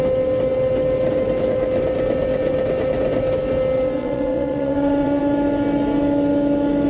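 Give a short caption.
Forage-harvesting machinery running steadily.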